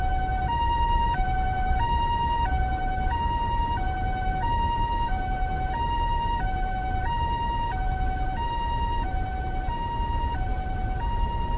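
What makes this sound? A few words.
ambulance siren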